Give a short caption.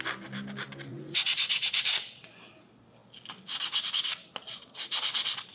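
Hand tools shaping a small walnut wedge: a chisel paring off shavings in a run of short, crisp strokes.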